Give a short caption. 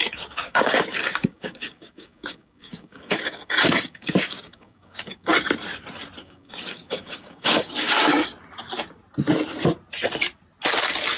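Kraft cardboard box being opened by hand: irregular scraping and rustling as the cardboard slides and its flaps are pulled open, with a few sharp clicks.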